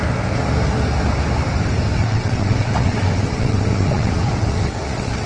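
Steady low outdoor rumble with a faint hiss over it, the kind of background made by wind on the microphone or distant traffic; it eases slightly near the end.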